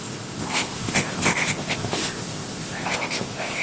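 Pencil writing on notebook paper: faint, short, irregular scratching strokes of handwriting.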